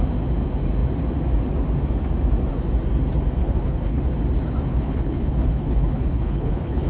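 Steady low roar inside the cabin of an Airbus A320neo on approach: engine and airflow noise at the window seat, with a couple of faint ticks.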